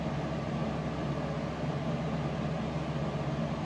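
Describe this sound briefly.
A steady machine hum with a constant hiss, unchanging throughout.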